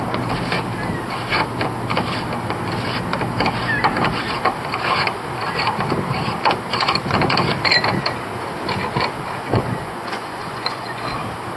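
Irregular small clicks, taps and scrapes from hands working an oil catch can and its hoses apart to open it. The clicks come thickest about seven to eight seconds in.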